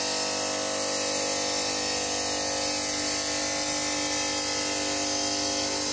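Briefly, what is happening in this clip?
A CNC five-axis stone bridge saw runs steadily, its diamond blade cutting along the edge of a stone slab.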